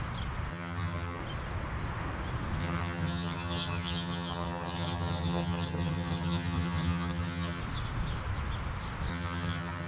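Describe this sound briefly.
Open-air field ambience: a steady low rumble with many short, high bird chirps scattered through it.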